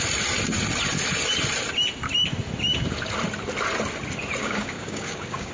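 Tap water running into a steel pot, cutting off about one and a half seconds in, then light splashing and sloshing as tomatoes are washed by hand in the water in the pot. A few short high chirps sound around the time the water stops.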